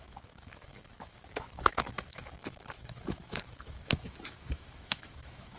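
Irregular clicks and snaps of an animal stepping through woodland undergrowth, picked up by a trail camera's microphone over a low rumble. The clicks bunch together between about a second and a half and five seconds in, then thin out.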